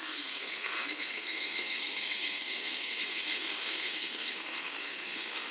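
A dense, steady, high-pitched chorus of insects, fading in at the start.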